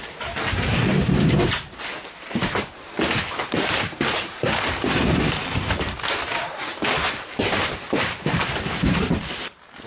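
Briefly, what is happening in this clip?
Footsteps and scattered knocks and thuds of someone moving about and handling things on a plywood floor.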